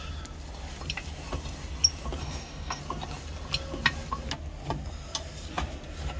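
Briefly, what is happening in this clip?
Scattered light clicks and taps of metal tools and parts being handled at a bench vise as an electric drill is set into its jaws, over a faint low hum.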